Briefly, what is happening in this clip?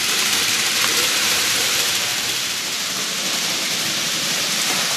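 N gauge model trains running on the layout's track.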